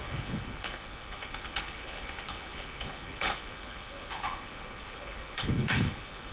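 Computer keyboard keys being pressed: a few light taps, then a sharp keystroke about three and a half seconds in and a louder, heavier one near six seconds, over a steady faint hiss.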